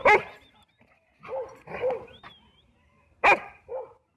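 Dog barking in play: about six short, sharp barks with gaps between them, the loudest near the start and about three and a half seconds in.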